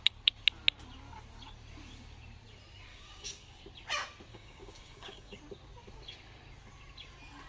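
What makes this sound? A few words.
chicken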